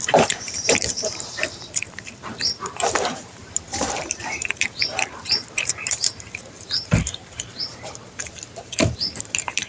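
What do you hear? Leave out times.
Domestic cat chewing small dry food pieces, faint irregular crunching clicks.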